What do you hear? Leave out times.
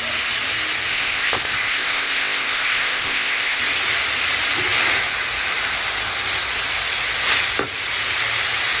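Pork pieces and diced bell peppers sizzling in a hot pan as they are stir-fried, with a steady frying hiss and scattered sharp clicks and scrapes of a slotted spatula against the pan.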